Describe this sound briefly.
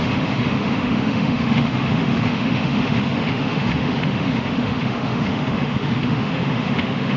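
Long rake of model mineral wagons rolling over pointwork: a steady rumble with a rapid patter of small clicks from the wheels crossing rail joints and points.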